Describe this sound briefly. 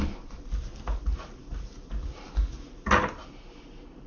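Hands pressing and stretching bread dough flat on a stone worktop: irregular soft thumps and knocks.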